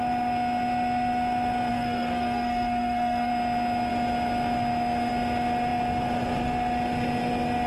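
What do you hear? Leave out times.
Electric motor and propeller of a fixed-wing drone running steadily in flight, a loud even whine-hum.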